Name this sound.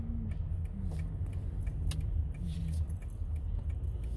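semi-truck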